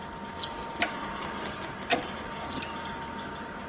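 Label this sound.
lathe chuck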